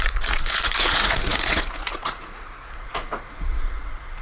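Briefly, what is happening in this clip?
A foil trading-card pack being torn open.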